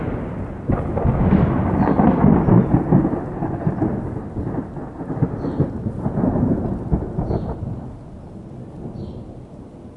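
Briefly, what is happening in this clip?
A long roll of thunder.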